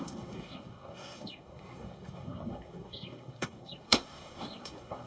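A small bird chirping: short falling notes repeated every second or two. Two sharp clicks come near the end, the second the loudest.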